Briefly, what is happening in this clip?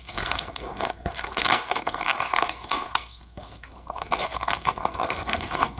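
A small plastic-wrapped cardboard toy box being torn open by hand, with irregular crinkling and ripping of the wrapping.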